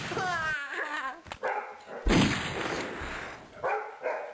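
A dog whining and barking: a wavering whine in the first second or so, then sharp loud sounds about two seconds in and again near the end.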